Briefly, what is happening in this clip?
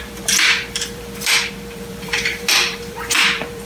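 Folding camp stool being put together.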